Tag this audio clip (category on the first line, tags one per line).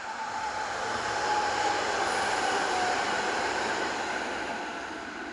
Soundscapes > Urban
Drive-by
field-recording
Tram